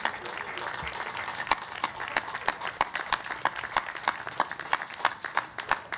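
Crowd applauding, with one person's loud hand claps close by, about three a second.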